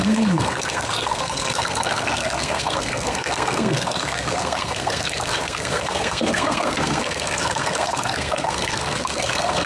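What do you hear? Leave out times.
Water trickling steadily.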